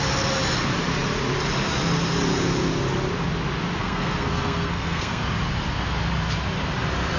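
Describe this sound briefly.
Road traffic: motor vehicle engines running close by in a steady low rumble.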